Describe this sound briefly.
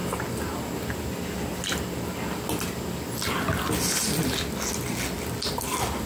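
Close-up chewing and mouth sounds of a person eating a fried chicken coxinha: irregular wet smacks and clicks, a handful louder than the rest.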